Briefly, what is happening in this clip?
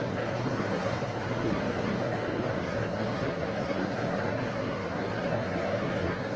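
Peterbilt 389 semi truck's diesel engine idling steadily.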